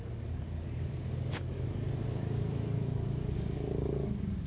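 A motor vehicle engine running, its hum growing louder toward the end before easing off. A single sharp click comes about a second in.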